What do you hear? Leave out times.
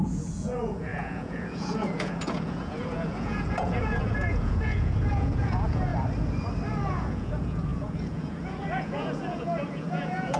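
Several people talking at once over a steady low vehicle rumble, none of it close enough to make out.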